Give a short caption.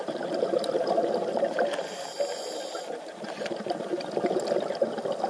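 Scuba diver breathing through a regulator underwater.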